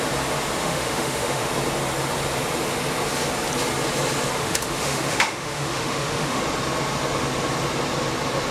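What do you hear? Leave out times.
Gas furnace running while it fires: a steady whoosh of blower and burners over a low hum. A few brief clicks break through it.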